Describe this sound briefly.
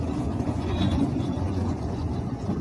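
Tractor engine running steadily with a Case IH RB454 round baler working behind it, tailgate raised, as a finished round bale of haylage is kicked out.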